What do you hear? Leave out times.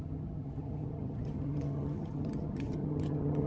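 Turbocharged car accelerating heard from inside the cabin.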